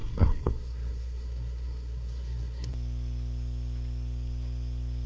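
Steady electrical mains hum in the recording: a constant low buzz with many evenly spaced overtones. A few brief voice-like sounds trail off in the first second.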